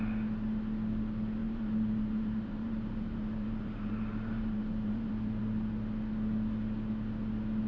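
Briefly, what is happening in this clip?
Steady hum and whir of a room heater running, with a low two-note drone and no change in pitch.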